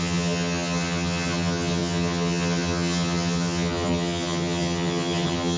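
Wood-Mizer LT70 band sawmill sawing a pine log: the steady run of the mill's motor and band blade cutting through the wood, with a low hum that drops away about three and a half seconds in.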